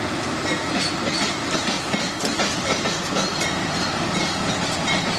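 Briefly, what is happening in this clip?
A lead set of CSX GE diesel locomotives (AC6000CW, CW44AC and CW40-8) running past close by, engines and wheels on the rails making a steady, loud noise.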